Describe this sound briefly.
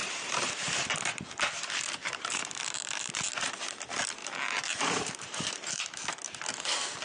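Packaging being cut with scissors and torn open: a dense, irregular run of snips, crinkling and tearing crackles.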